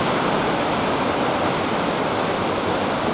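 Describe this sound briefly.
Fast mountain river with a strong current, rushing steadily over boulders in white-water rapids.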